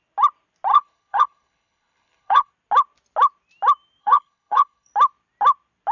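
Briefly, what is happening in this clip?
A bird call repeated over and over.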